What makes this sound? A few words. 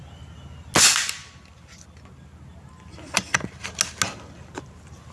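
air rifle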